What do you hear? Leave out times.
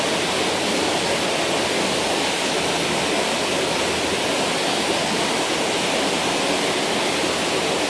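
Steady rushing of running water, an even noise with no breaks.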